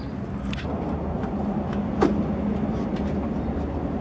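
Steady motor-vehicle rumble with a constant low hum, and a single sharp click a little past halfway.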